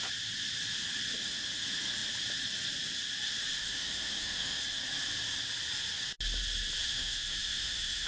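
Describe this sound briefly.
Loud, steady chorus of forest insects, a high buzzing spread over several pitch bands.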